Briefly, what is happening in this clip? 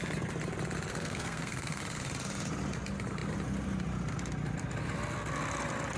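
A procession of motor scooters riding past one after another, their small engines running at low speed, the sound swelling and easing as each one passes.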